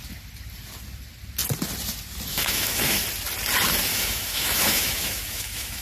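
Dry maize husks and leaves rustling and tearing as a fresh ear of corn is husked by hand, with two sharp snaps about a second apart around two seconds in.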